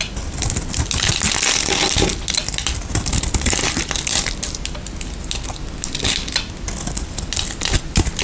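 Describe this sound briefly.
Dry, hard soap being cut with a blade: repeated crisp, crunchy cutting strokes full of crackling and sharp little cracks, coming unevenly with short pauses.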